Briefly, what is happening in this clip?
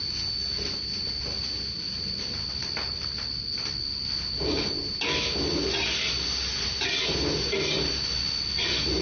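Fried rice sizzling in a wok over a gas burner, a steady hiss.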